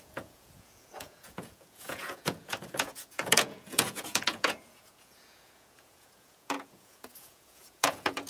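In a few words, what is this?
hand tools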